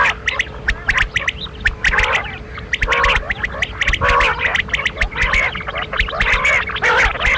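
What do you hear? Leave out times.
Quail calling: a dense, continuous chatter of rapid, overlapping calls mixed with many sharp clicks, as from several birds at once, over a faint steady hum.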